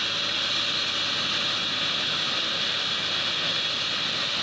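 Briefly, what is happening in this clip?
Fendt 930 tractor running steadily under load while it pulls a power harrow and seed drill through heavy soil, with a steady high whine over the engine note.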